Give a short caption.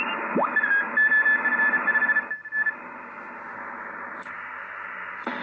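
Shortwave receiver, a Yaesu FRG-7000, tuning across the 40-metre band near 7.03 MHz. Morse (CW) signals come through as whistles keyed on and off, and their pitch glides upward as the dial turns.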